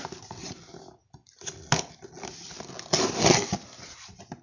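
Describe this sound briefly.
A cardboard shipping box being torn open and its packing handled.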